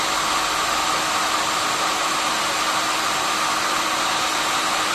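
Hot air gun blowing steadily, an even rush of air with a faint steady tone beneath, while it heats plastic to melt it into a broken chainsaw chain-brake lever.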